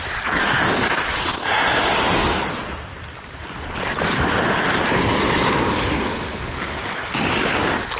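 Surf washing up on a sandy beach in several surges, with wind buffeting the microphone.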